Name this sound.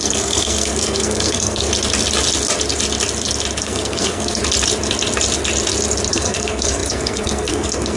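frying spices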